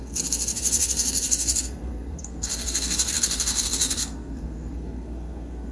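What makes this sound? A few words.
scrubbing brush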